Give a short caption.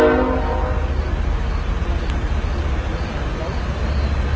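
Train horn sounding four blasts of several notes at once in the long-long-short-long pattern of a grade-crossing warning.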